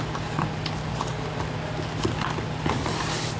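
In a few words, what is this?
card packaging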